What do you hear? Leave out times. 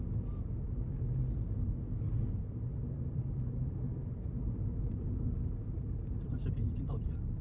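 Car cabin noise while driving: a steady low rumble of engine and tyres on the road, heard from inside the car.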